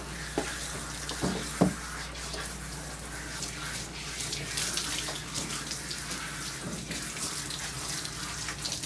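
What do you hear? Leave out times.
Water spraying steadily from a hand-held bathing sprayer onto a wet German Shepherd's coat in a grooming tub, with a few sharp knocks now and then.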